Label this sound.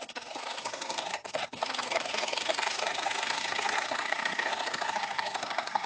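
hand saw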